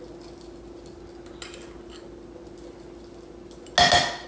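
Two sharp metallic clinks, each with a short ring, about half a second apart near the end: a metal measuring spoon being put down against kitchen dishes. Before them there is only a faint steady hum.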